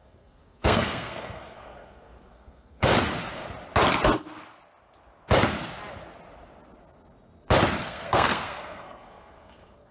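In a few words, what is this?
pistol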